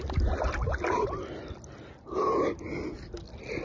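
A man's heavy, sharp breaths and grunts as he lowers himself into ice-cold water, the gasping of cold shock. One louder, longer breath comes a little past halfway.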